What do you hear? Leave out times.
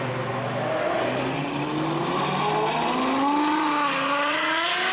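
Performance cars accelerating hard away one after another, their engines revving up with rising pitch and dropping at each gear change, several times over.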